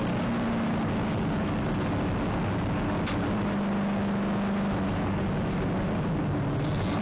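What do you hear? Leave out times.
V8 engine of an SCCA American Sedan Camaro race car at speed on track, very loud.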